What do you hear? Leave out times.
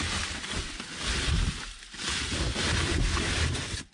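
Irregular rustling and crackling with scattered low knocks: interior trim pieces being handled and worked on in the car.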